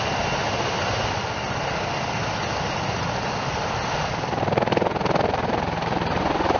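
V-22 Osprey tiltrotor running, a steady rumble of its proprotors and turbine engines with a fast low beat, growing a little louder about halfway through.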